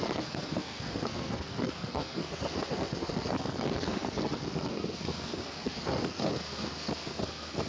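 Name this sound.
wind noise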